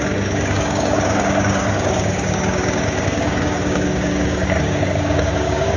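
Farm tractor's diesel engine running steadily while stuck in deep mud with a loaded trailer hitched, a constant engine note with no clear revving.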